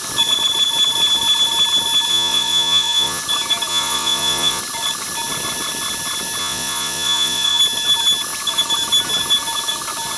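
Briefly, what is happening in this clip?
CNC router spindle running with a steady high whine while a V-bit carves inlay pockets into a wooden cutting board. The cutting sound comes and goes in short stretches as the bit moves into and out of the wood.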